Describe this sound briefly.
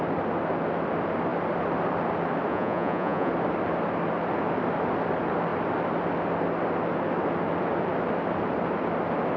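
Light aircraft in level cruise: a steady engine and propeller drone under rushing wind, with a constant low hum and no change in pitch or loudness.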